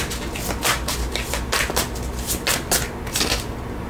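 A deck of tarot cards being shuffled by hand: a run of short, crisp, irregular card flicks and snaps.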